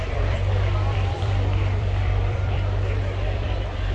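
A steady low engine hum, with people talking in the background.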